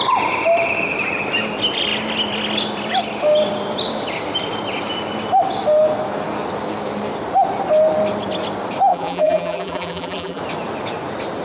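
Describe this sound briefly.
Common cuckoo calling its two-note "cuck-oo".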